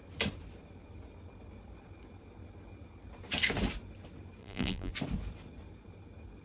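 Over a low steady hum, a few knocks and scuffles: the loudest about three and a half seconds in and another about a second later, as a pet rabbit rears up and jumps at a cat sitting on a wooden box.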